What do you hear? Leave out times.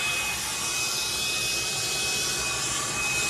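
Brazing torch flame hissing steadily while it heats copper refrigerant joints to unsweat them.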